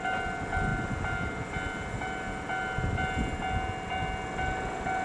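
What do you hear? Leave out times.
Railway level crossing alarm ringing steadily.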